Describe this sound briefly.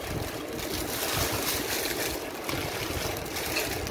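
Handling noise from fitting a slit lamp onto its table base: scattered rustles and small clicks over a steady hiss.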